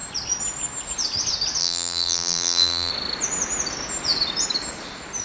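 Wild birds singing: many quick, high chirping notes in repeated runs, over faint outdoor ambience, growing quieter near the end.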